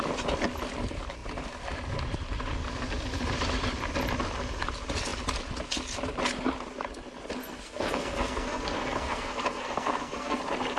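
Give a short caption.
Mountain bike clattering and rattling down a steep, rocky downhill trail.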